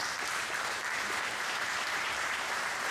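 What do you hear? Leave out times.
Audience applauding: a few separate claps.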